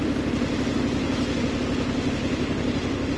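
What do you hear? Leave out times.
Honda Africa Twin's 1084 cc parallel-twin engine running as the motorcycle is ridden, with a steady rush of wind and road noise. The engine note changes pitch a few times as the speed changes.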